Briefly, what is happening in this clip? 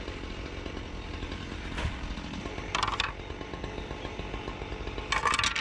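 Small two-stroke engine of a gas-powered concrete cut-off saw running steadily at idle, with a few brief louder bursts.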